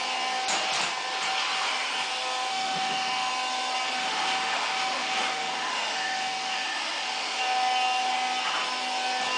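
Swiffer Vac cordless stick vacuum running with a steady, unchanging motor whine. A few brief knocks come about half a second in.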